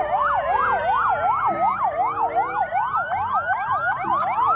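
Several ambulance sirens sounding at once: one warbles rapidly up and down, about three sweeps a second, over a slower falling wail. About halfway through, quick rising whoops take over.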